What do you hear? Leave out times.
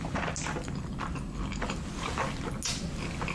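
Close-miked eating sounds: a mouthful of spaghetti carbonara being chewed, with many small, irregular wet mouth clicks.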